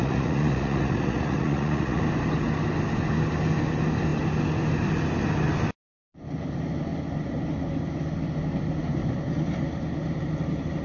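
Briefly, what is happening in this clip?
Maxxi Bimo 102L rice combine harvester's engine running steadily while it harvests, with a constant low hum.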